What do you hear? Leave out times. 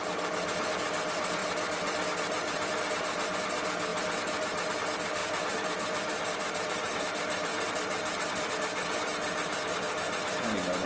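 Thompson boring bar running under power, boring out an engine cylinder.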